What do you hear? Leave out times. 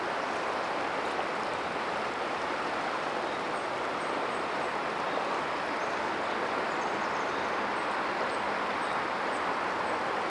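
Steady outdoor ambience: an even rushing noise like flowing water, with faint high chirps.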